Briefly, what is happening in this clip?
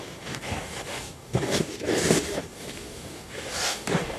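Hands pressing and rubbing loose compost into a plastic module tray: faint, irregular rustles and soft scrapes, with a few slightly sharper touches.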